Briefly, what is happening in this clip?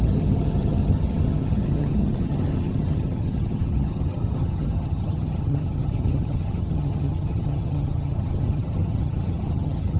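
Interior of a NABI 45C-LFW compressed-natural-gas city bus under way: the engine and road noise run continuously, with clicks and rattles from the cabin in the first part.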